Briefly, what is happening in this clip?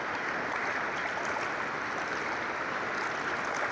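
Fast-flowing river water rushing steadily over rocks, with a few brief louder splashes now and then.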